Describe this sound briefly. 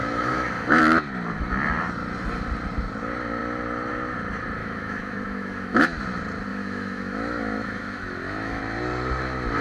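Dirt bike engine running at a steady speed.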